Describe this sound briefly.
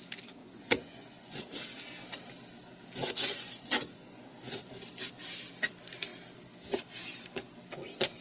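Raw chicken pieces being mixed through a sticky egg marinade in a bowl: irregular wet squishing with occasional sharp clinks against the bowl.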